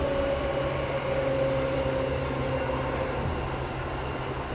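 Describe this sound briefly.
Seibu 2000 series electric train running, heard from inside the car above the line breaker. The traction motors give a whine that slowly falls in pitch as the train slows, over a steady rumble of wheels and running gear.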